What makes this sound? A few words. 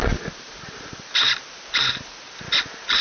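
sniffing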